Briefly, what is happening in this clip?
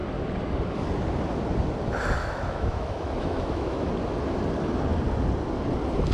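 Steady rush of turbulent tailwater pouring out below a hydroelectric dam with its generators running, with wind buffeting the microphone.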